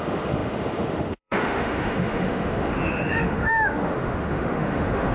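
Surf washing on a sandy beach, a steady rushing noise that cuts out for an instant about one and a half seconds in. Around two and a half to three and a half seconds in, a few short, high calls that rise and fall sound over the surf.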